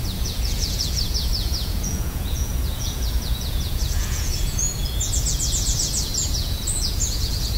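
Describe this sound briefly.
Small woodland songbirds singing faintly, short rapid high-pitched trills repeated again and again, over a low steady background rumble.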